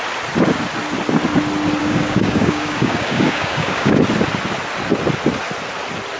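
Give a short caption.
Wind buffeting the microphone in irregular gusts, over a steady hiss of wind.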